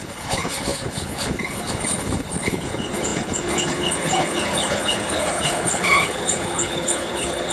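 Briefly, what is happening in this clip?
MBTA commuter train of bilevel coaches rolling into the station and slowing to a stop, its wheels rumbling and clattering on the rails.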